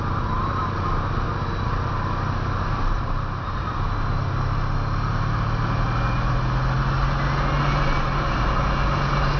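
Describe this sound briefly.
Motorcycle engine running at road speed under a steady rush of wind noise.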